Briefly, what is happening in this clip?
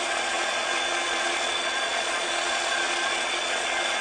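Grizzly mini lathe running steadily with an even motor whine, spinning a brass ring while sandpaper is held against it, rubbing as it polishes the ring's surface.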